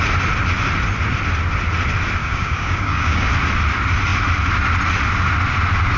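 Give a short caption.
Steady rush of wind over a camera mounted on a paraglider's risers in flight: a low rumble with a hiss above it, holding even throughout.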